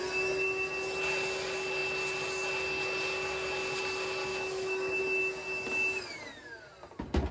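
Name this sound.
drill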